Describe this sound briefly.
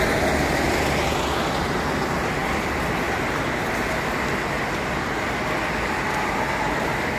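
Steady road traffic on a wide multi-lane road: cars and buses passing, with continuous tyre and engine noise on a road wet from recent rain.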